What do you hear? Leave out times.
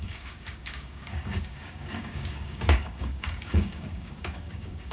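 Irregular light clicks and taps with soft rustling from hands working cross-stitch fabric on a wooden scroll frame, pulling and fixing the side edge taut.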